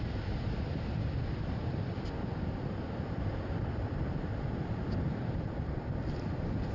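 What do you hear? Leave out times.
Steady wind noise on the microphone mixed with surf breaking on the beach.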